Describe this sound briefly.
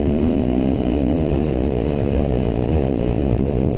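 Honda CBR1100XX Blackbird's inline-four engine running at speed under loud wind rush on an onboard camera. The engine note rises and falls with the throttle.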